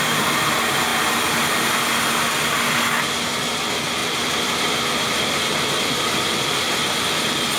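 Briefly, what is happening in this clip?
Large sawmill band saw ripping a log lengthwise: the steady, loud hiss and whine of the blade cutting through the wood over the running motor.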